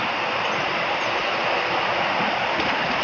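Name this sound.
wind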